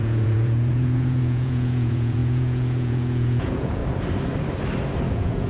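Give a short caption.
Sea-Doo Fish Pro jet ski's engine running steadily at speed, a steady hum over rushing spray and wake.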